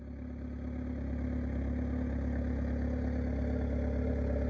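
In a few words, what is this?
motorcycle exhaust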